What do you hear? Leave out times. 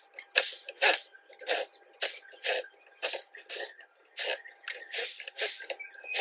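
Hammer blows on a hand impact driver set in a Yamaha RX100 crankcase screw, a sharp metallic strike on each blow as the screws are knocked loose. After a couple of faint knocks and a short lull.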